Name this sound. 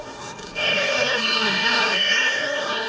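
siren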